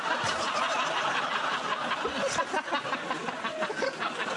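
Studio audience laughing, a dense, steady wave of many voices.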